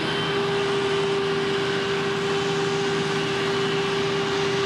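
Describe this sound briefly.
Diesel engines of large farm tractors and a Krone Big X self-propelled forage harvester running while chopping maize for silage.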